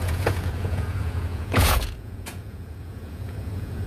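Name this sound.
thump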